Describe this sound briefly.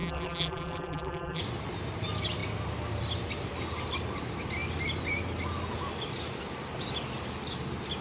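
Many small birds chirping and tweeting, over a steady high insect buzz and a low rumble.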